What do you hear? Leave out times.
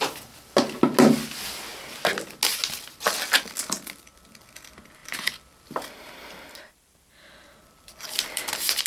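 An instant cup ramen being unwrapped: its plastic film and paper lid are crinkled and torn open, and disposable chopsticks are pulled from their wrapper. The sound comes in irregular bursts of rustling and tearing.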